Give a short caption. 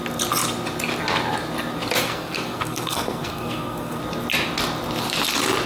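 Close-up eating sounds of a person biting and chewing corn on the cob dipped in butter sauce: scattered small crunches and wet mouth clicks, over a faint steady hum.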